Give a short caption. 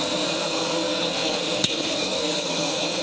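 Fern leaves being stir-fried in a large aluminium wok, tossed with a spatula and by hand over a steady hiss, with a few sharp clinks of the spatula against the wok.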